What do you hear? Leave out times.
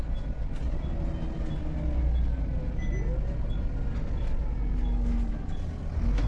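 Volvo B7RLE bus's rear-mounted six-cylinder diesel engine and drivetrain heard from inside the cabin while the bus drives, a steady low rumble.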